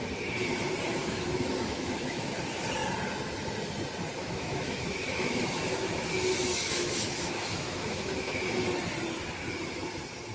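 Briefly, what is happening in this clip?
Frecciarossa 1000 high-speed electric train running past at the platform.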